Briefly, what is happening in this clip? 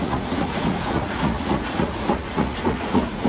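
Soo Line 1003, a 2-8-2 Mikado steam locomotive, running with its train; wheels click over the rail joints.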